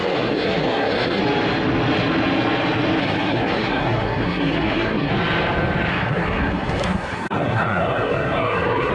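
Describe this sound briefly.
Twin-engine jet airliners passing low overhead one after another.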